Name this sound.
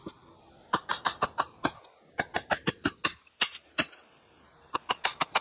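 hatchet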